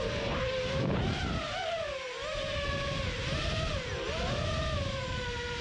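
Electric motors and propellers of a 5-inch FPV quadcopter whining, the pitch dipping and rising over and over with the throttle. Under it is a rumble of wind on the onboard camera's microphone.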